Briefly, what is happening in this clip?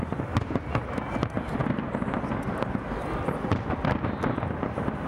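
Fireworks display.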